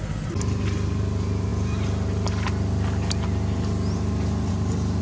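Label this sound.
engine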